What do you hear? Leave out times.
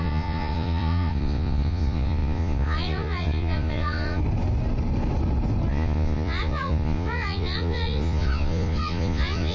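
Loud, steady road and wind rumble inside a car moving at highway speed. High-pitched voices call out over it again and again.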